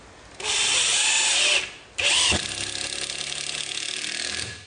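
Hitachi DM2-series cordless impact driver driving a screw into a wooden board in two runs: a short run of about a second, a brief pause, then a longer run of about two and a half seconds that stops just before the end.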